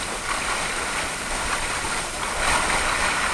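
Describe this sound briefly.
Water rushing and splashing along the hull of a Mistral Superlight windsurf board under sail.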